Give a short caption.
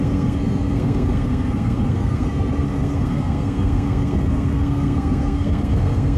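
Aoimori Railway electric train running at speed, heard from inside the carriage.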